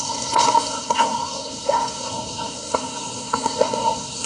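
Tennis racket striking the ball on a serve: one sharp pop about half a second in, followed by a few much lighter knocks and faint distant voices.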